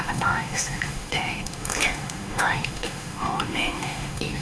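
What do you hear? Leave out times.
Close-miked ASMR mouth sounds: soft breathy whispering broken up by many sharp, wet mouth clicks and pops, right at the microphone.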